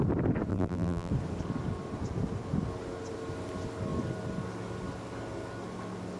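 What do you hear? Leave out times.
Wind buffeting the camera's microphone.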